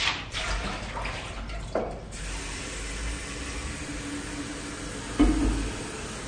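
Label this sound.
water tap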